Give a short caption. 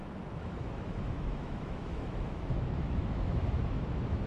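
Ocean swell surging and breaking into white water against a rock ledge.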